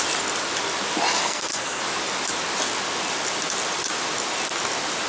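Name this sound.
clicks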